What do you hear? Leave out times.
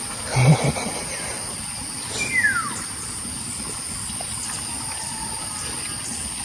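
Steady high-pitched insect chorus.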